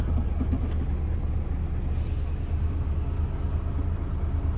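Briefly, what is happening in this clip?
DAF XF106's Paccar 460 bhp Euro 6 diesel engine idling steadily.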